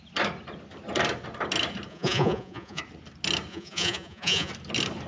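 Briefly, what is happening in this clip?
Ratchet tie-downs holding a compact track loader to a trailer being worked by hand, their pawls clicking in quick runs with short pauses and the odd knock of hardware.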